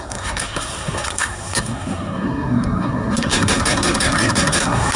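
Ford Transit Mk7 ignition key being turned with a weak battery: a few light clicks, then from about two seconds in a low, steady mechanical sound from the van's starter and engine, growing slightly louder.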